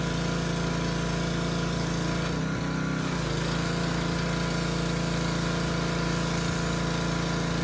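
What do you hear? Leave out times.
A Craftsman gas pressure washer's small engine and pump run steadily under load while the wand sprays water onto concrete, the spray adding a hiss.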